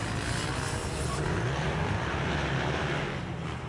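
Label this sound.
motorcycle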